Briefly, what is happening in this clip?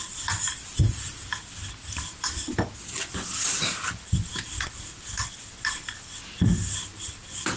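Wooden rolling pin rolling out a potato-stuffed paratha on a floured wooden board: faint rubbing with irregular light clicks, and a few louder thumps as the pin knocks the board.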